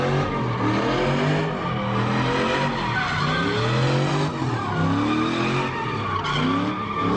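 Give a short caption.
Pickup truck doing donuts.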